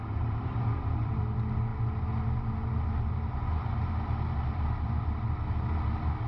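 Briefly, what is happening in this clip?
McLaren MP4-12C's twin-turbo V8 heard from inside the cabin at track speed, rising in pitch as it pulls through the revs.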